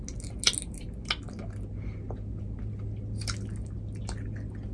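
Chewing of sour candy gumballs: faint wet mouth clicks and smacks, a few of them sharper, over a low steady hum.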